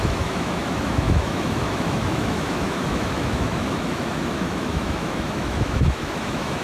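Surf: several rows of waves breaking and washing in on a beach, a steady rushing hiss, with a few low gusts of wind on the microphone near the end.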